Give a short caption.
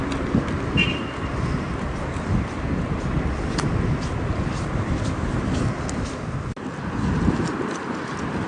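Outdoor city ambience: a steady hum of traffic with indistinct distant voices.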